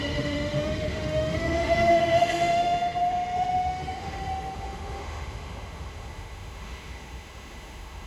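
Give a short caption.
Electric multiple unit pulling away, its traction motors whining steadily higher in pitch as it accelerates.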